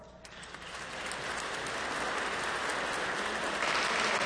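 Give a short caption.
Audience applauding.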